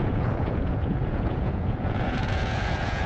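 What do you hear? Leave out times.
Superbike engine running under a steady rush of noise.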